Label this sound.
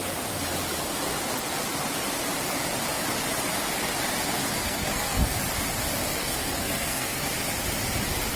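stream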